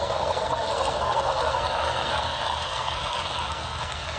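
HO scale model train running on the track, a steady mechanical whir of motor and wheels on the rails that swells as it comes close about half a second in and eases slightly afterwards.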